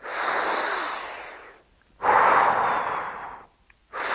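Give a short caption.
A man breathing slowly and deeply while holding a standing side-bend stretch.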